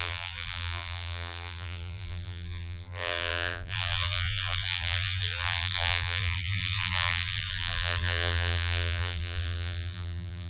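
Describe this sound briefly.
A woman hissing long and hard through clenched teeth, in two long hisses.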